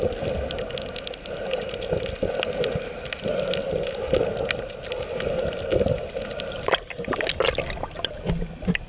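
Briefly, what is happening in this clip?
Muffled underwater water noise heard through a waterproof action-camera housing held below the surface.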